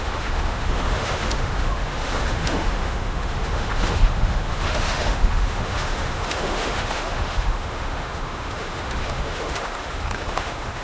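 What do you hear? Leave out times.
Dental suction hissing and gurgling steadily, with a few light instrument clicks.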